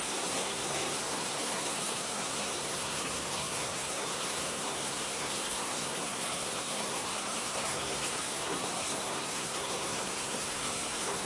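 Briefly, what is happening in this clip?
A steady, even hiss with a few faint ticks in it.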